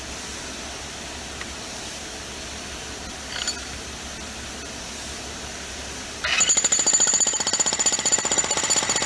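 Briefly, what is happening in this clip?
A steady low background hum.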